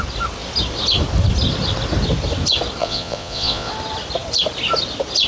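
Farmyard poultry chirping and clucking: many short, high chirps repeating irregularly, a few every second.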